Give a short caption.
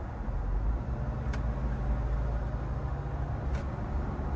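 2023 Mahindra Thar 4x4 automatic on the move.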